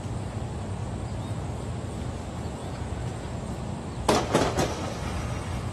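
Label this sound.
knock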